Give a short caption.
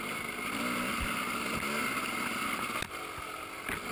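Off-road dirt bike engine revving up and down at low trail speed, with the throttle opened and closed again and again. A few sharp knocks cut in now and then.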